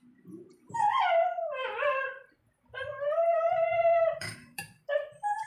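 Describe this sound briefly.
A dog whining and yipping.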